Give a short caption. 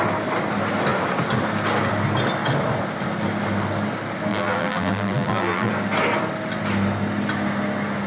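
Hydraulic demolition excavators, including a Caterpillar 365BL, pulling down a brick building: a steady diesel engine drone, broken by intermittent crashes and clatter of falling rubble.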